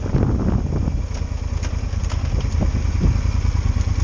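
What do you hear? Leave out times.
Yamaha XT1200 Super Ténéré's parallel-twin engine running as the motorcycle is ridden along, mixed with wind rumble on the microphone.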